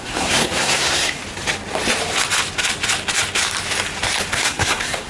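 Card and paper being handled at a stamping platform, a run of quick crackling rustles and clicks.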